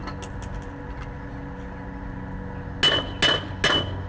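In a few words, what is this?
chipping hammer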